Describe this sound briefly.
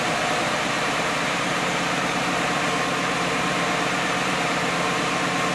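Stock exhaust of a 2015 Ford Mustang GT's 5.0-litre V8 idling steadily while warming up after a cold start.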